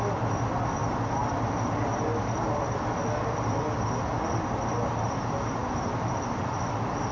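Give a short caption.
Insect trilling steadily, a high-pitched pulsing tone, over a low steady hum and constant background noise.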